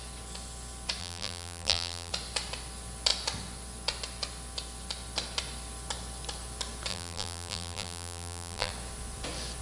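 Chalk striking and scraping on a blackboard as words are written: a faint, irregular run of sharp taps, about two or three a second, that stops shortly before the end.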